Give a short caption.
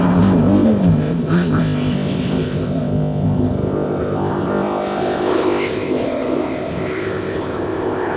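A group of motorcycles, sport bikes among them, riding past with their engines revving, loud.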